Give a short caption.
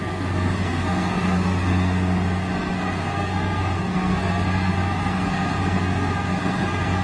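Kubota DC-70 rice combine harvester's diesel engine running steadily as the machine harvests, a low hum over mechanical noise.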